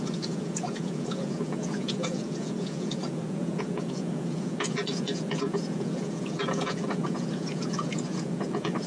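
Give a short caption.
Spoon stirring a gelatin and coconut-milk mixture in a stainless steel saucepan, scraping and clicking against the pan.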